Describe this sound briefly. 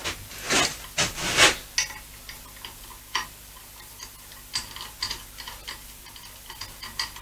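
Metal parts of a small homemade bending jig being handled and set down on a workbench.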